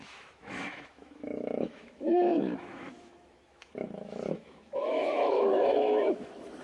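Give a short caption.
Hippos roaring and bellowing at each other in a string of separate calls.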